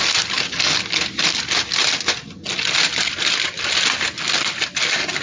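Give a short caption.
Aluminium foil crinkling and crackling as hands fold, press and crimp it into a closed packet.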